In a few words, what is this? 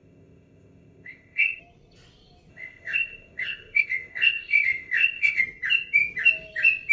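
bulbul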